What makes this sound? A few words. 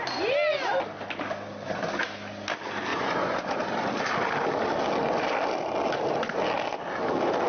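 skateboard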